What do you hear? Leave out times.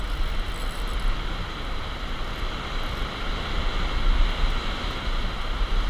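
Wind buffeting the microphone in a fluctuating low rumble, over a steady hiss of sea.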